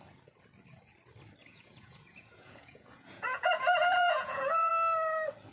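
A rooster crowing once, about three and a half seconds in: a broken opening followed by a long held final note.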